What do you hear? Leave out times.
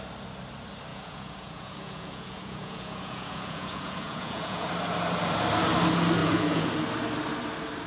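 Road traffic passing.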